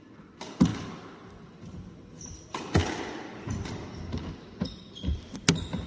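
Squash rally: loud, echoing cracks of the ball off the racket and walls about every two seconds, with smaller knocks of footsteps on the wooden court floor and a few short, high shoe squeaks.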